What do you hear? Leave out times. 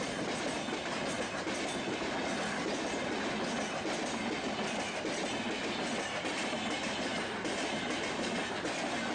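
WAP-4 electric locomotive sounding its horn in long, steady blasts with short breaks.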